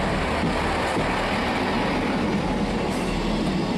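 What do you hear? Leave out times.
Northern Class 158 diesel multiple unit passing at close range, its diesel engine and wheels on the rails making a loud, steady noise.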